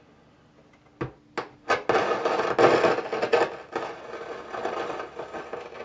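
A few sharp clicks and knocks on a boombox's case about one and a half seconds in, then a loud rough rushing noise that eases into a steadier, lower hiss.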